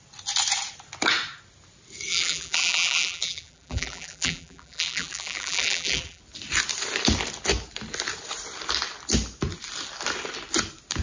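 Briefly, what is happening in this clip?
Hands folding, pressing and kneading glossy slime with glitter mixed in, in a glass dish: a string of irregular sticky squelches, crackles and small pops.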